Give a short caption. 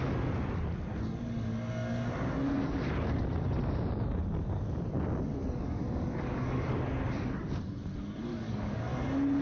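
Yamaha FZR jet ski powered by a swapped-in GP1800 engine running hard at speed, heard from onboard, with water spray rushing past.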